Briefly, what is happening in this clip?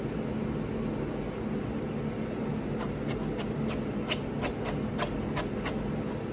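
A steady low mechanical hum and rumble.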